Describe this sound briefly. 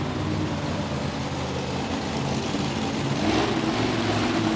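Monster truck engine running hard, its revs rising and falling as the truck drives and turns in the dirt.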